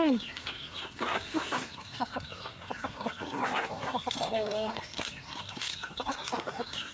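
Chickens clucking in the background, with close chewing and crunching of lettuce leaves. A man's short falling exclamation ("ah") comes at the very start and is the loudest sound.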